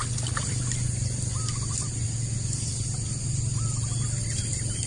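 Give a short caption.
Steady outdoor ambience: a low, even hum under a high, steady insect drone, with a few short bird chirps and a couple of sharp clicks.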